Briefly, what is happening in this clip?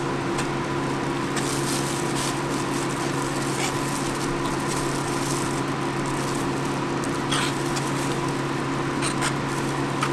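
Steady hum of kitchen machinery, with occasional sharp clicks and knocks of utensils and the scrape of a metal spatula spreading whipped cream on a waffle.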